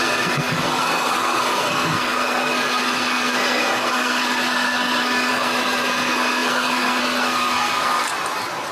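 Electric heat gun running steadily, its fan blowing hot air to shrink heat-shrink tubing over a battery pack. It cuts off about a second before the end.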